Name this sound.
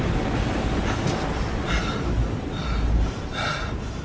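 rumble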